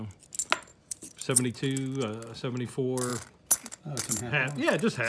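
Loose coins clinking as a hand sorts through a small stack and lets them drop one at a time into a velvet-lined tray. The sound is a run of irregular sharp metallic clicks and chinks.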